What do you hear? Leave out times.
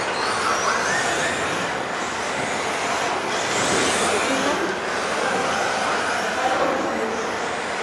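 Several electric radio-controlled model cars running laps on a carpet track, their motors whining up and down in pitch as they speed up and brake.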